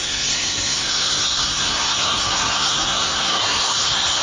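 Dental suction wand drawing air and saliva from the patient's mouth, a steady hiss that grows a little louder near the end.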